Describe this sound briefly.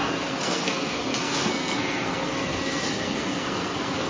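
Steady workshop machinery noise with a high whine that holds one pitch.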